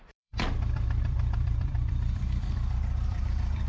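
Mk2 Volkswagen Golf GTI engine idling, a steady low drone that comes in abruptly about half a second in. The owner still feels a little judder after moving the camshaft timing, and thinks it could just be the ignition timing.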